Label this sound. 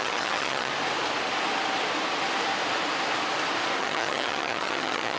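wind noise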